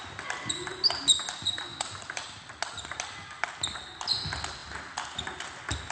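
Table-tennis rally: the plastic ball clicking off the rubber rackets and the table in quick succession, each hit with a short ringing ping.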